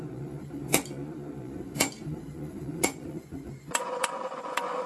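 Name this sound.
blacksmith hammer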